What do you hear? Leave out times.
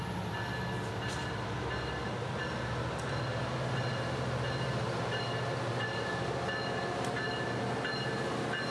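Metra commuter train rolling over a microphone set on the ballast between the rails: a loud, steady rumble of steel wheels on rail with clickety-clack as the cars pass directly overhead.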